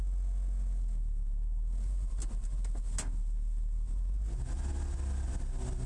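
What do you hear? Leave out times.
Lotus Elise S1's Rover K-series four-cylinder engine running at low speed, heard from inside the small open cabin as a deep steady rumble.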